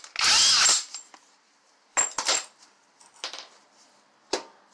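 A cordless power tool runs in a short burst of under a second, spinning the retaining nut off the end of the CV axle at the front hub. A few light metal clinks follow as the loosened nut is handled at the hub.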